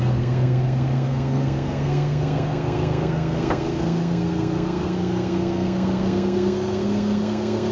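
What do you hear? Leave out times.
Pro stock pulling tractor's turbocharged diesel engine under full load, its pitch climbing slowly.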